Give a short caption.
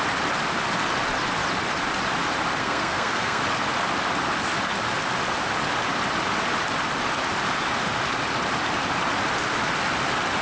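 Steady rushing of flowing river water.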